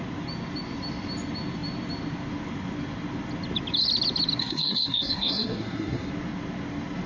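A small bird chirping: a quick high trill about three and a half seconds in, then a few short notes, over a faint steady low hum.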